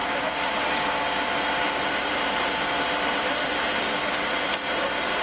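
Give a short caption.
Fire engine pumps and engines running steadily at the fire ground: a constant multi-tone whine over a dense rushing noise.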